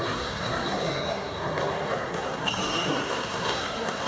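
Table tennis balls clicking off bats and tables, with sharp pings that ring on briefly, about 2.5 s in and again near the end, over the chatter and echo of a sports hall where several tables are in play.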